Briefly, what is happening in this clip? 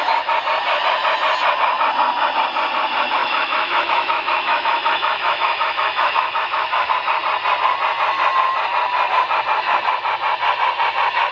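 Model Union Pacific 4-8-4 steam locomotive and freight train running along the layout track: a steady, thin running sound with a fast, even rhythmic clatter.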